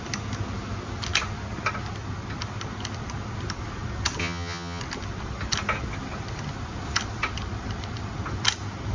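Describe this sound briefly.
Hand tools and metal fasteners clicking and clinking irregularly as parts are worked loose.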